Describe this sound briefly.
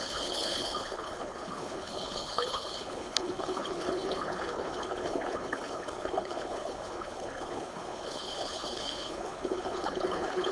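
Underwater ambience from a scuba dive: a continuous bubbling, gurgling rush.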